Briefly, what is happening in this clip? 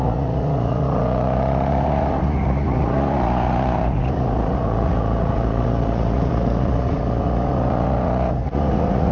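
Harley-Davidson touring motorcycle's V-twin engine pulling away and accelerating through the gears. Its note climbs in pitch, holds steady.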